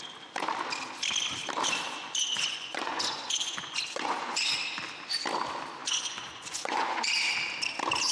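A tennis ball hit back and forth on an indoor hard court: sharp racket strikes and ball bounces come every half second to second. Short high squeaks of players' shoes on the court surface fall between the hits.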